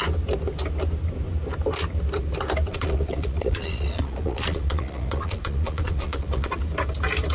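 Irregular small clicks and taps of fingers working the bobbin case and plate parts of a Singer sewing machine, fiddling with a part that won't seat, over a steady low hum.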